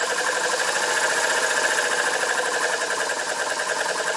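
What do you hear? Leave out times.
Small brass twin-cylinder single-acting model steam engine running at high speed on wet steam: a fast, even whirr with steam hissing from the loose piston-valve gland.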